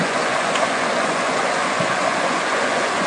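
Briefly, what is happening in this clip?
Shallow river water running over rocks.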